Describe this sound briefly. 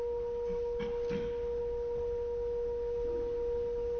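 Singing bowl sounding one steady, sustained tone.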